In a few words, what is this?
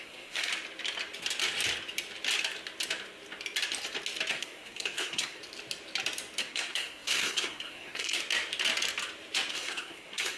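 foil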